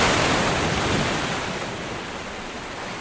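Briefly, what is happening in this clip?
Sea surf washing onto a beach.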